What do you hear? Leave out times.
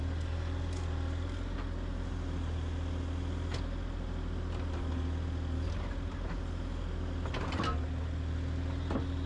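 Mini excavator's diesel engine running steadily under hydraulic load while the bucket digs soil.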